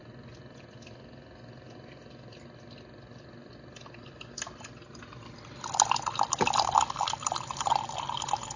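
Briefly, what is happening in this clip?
Single-serve coffee maker dispensing coffee into a ceramic mug.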